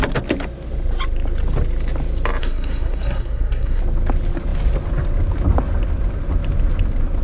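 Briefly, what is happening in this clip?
Keys jangling with clicks and knocks as the car door and ignition are handled.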